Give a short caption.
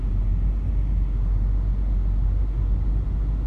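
Low, steady rumble of a car driving, heard from inside the cabin: engine and road noise, the deep drone dropping and rising in pitch a few times.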